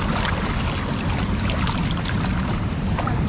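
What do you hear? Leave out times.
Steady rush of fast, turbulent river water below a dam spillway, with a heavy low rumble under it and scattered small clicks.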